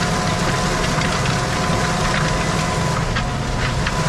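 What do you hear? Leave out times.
Tractor engine running steadily under load, heard from inside the cab, as it pulls a Mandam disc harrow through stubble at about 12 km/h. A steady drone with a faint whine over it.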